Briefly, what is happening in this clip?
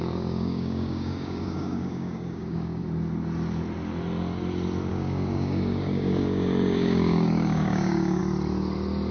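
Small single-cylinder four-stroke racing engine, a Briggs & Stratton Animal, running laps of a small dirt oval.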